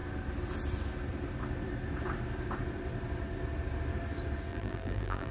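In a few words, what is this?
lathe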